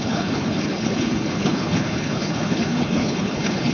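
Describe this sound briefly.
Steady cabin noise inside a Boeing 757 taxiing at low speed: the engines at idle and the hiss of the air conditioning.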